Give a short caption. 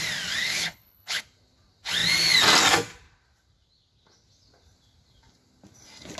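Cordless drill driving screws through a wooden siding panel: a few short blips of the motor.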